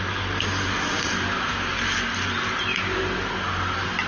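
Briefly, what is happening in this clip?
Mustard and fenugreek seeds frying in hot oil for a tempering: a steady sizzle with scattered sharp pops as the mustard seeds start to splutter.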